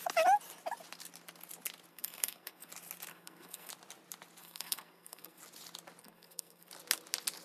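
Clear plastic photocard binder sleeves crinkling and rustling as cards are slid into the pockets, with scattered light clicks of card against plastic. A short stretch of murmured voice comes at the very start.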